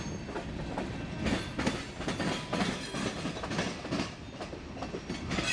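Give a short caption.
Freight cars of a CSX mixed freight train rolling past with a steady clatter of wheels over rail joints.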